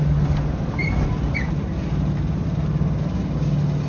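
A motor running with a steady low hum. Two short high chirps come about a second and one and a half seconds in.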